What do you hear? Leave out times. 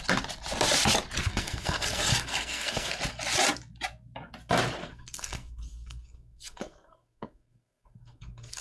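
Trading-card box and its foil pack wrappers being handled and torn open by hand.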